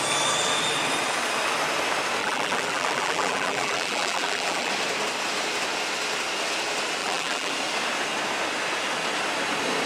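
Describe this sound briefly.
OO gauge model trains running on the layout's track.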